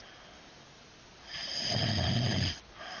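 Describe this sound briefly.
A man snoring in deep sleep.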